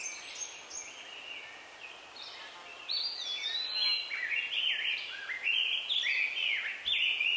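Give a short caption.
Several small birds singing and calling, a run of short whistled chirps and trills with gaps between phrases.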